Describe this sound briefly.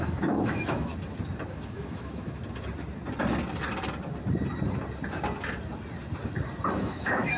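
Loose-coupled goods wagons and vans of a freight train rolling past, their wheels rumbling on the track.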